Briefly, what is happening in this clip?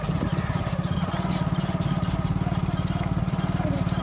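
Motorcycle engine running at a steady speed while riding, a low, even engine note.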